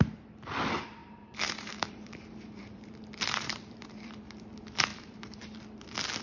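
Fingers tapping a freshly baked sourdough loaf three times in quick succession, a hollow knock that is a sign of fully cooked bread. Then the crisp crust crackles in scattered bursts as the loaf is squeezed in the hands.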